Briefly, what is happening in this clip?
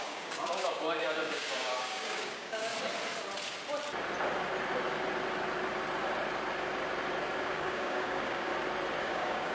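Forklift engine running steadily.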